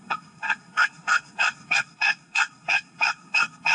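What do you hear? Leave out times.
Slate turkey call worked with a striker, yelping like a hen turkey.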